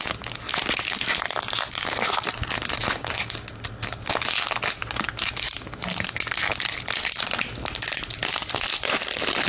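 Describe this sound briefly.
Foil wrappers of Pokémon trading card booster packs crinkling and crackling with many small snaps as they are handled and torn open by hand.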